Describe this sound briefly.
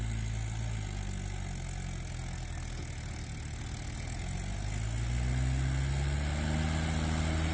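Mahindra 575 DI tractor's four-cylinder diesel engine pulling a trolley through soft sand.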